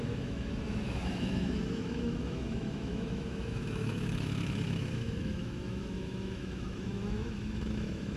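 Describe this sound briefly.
A pack of sport motorcycles running together, several engines revving up and down through the gears at once, their pitches gliding and overlapping over a steady low rush.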